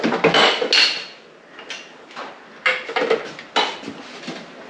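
Metal clanks and knocks as a KTM 200 two-stroke engine is worked into the motorcycle's steel frame, its cases bumping against the frame. A quick cluster of clanks comes first, then two more knocks about three and four seconds in.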